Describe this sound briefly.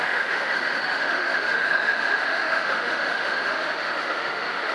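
Radio-controlled model heavy-haul truck driving slowly with a loaded low-loader trailer.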